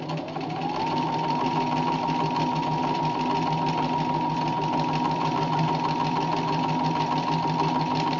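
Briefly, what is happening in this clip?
Domestic sewing machine stitching free-motion embroidery at speed.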